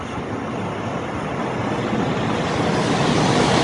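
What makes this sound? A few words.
freight train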